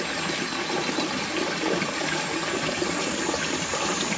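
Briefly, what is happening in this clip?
A steady, even, water-like rushing noise that runs without breaks or distinct events.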